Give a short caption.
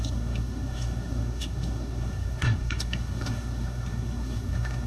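Plastic mid-frame cover of a Samsung Galaxy A02s being pressed onto the phone, its clips snapping in with a few sharp clicks.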